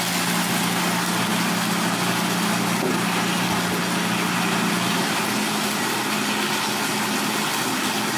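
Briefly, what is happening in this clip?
Fish and vegetables shallow-frying in oil in a cast-iron pan.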